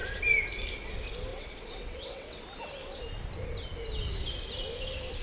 Dartington, Devon, UK - soundcamp2015dartington river wood pigeon